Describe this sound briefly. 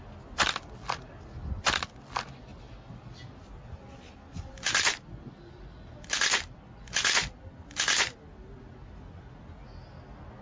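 A series of sharp, loud cracks, ten in all.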